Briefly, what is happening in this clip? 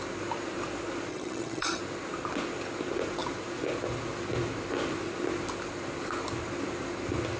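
Crunching and chewing of tiny unglazed baked-clay pots: irregular sharp cracks as pieces are bitten and ground between the teeth.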